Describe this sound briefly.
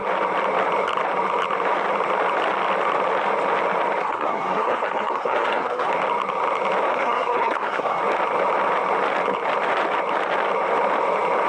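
Road bicycle riding on asphalt, heard up close: a steady rush of tyre and wind noise, with frequent small clicks and rattles.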